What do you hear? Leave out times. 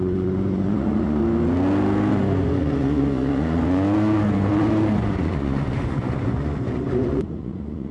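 Sport motorcycle engine on the move, its pitch climbing and dropping several times as the rider works the throttle and shifts gears, over a steady rush of wind noise.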